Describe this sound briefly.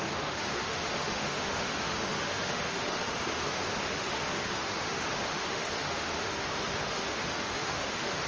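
Steady rush of fast-flowing creek water, an even noise that does not change.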